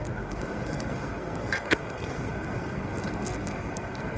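A few small clicks of a gold-plated imitation necklace being handled in the fingers, the sharpest about two seconds in, over faint steady room hiss.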